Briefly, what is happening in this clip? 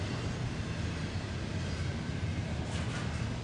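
Double-stack intermodal well cars of a freight train rolling past, their wheels on the rails making a steady low rumble.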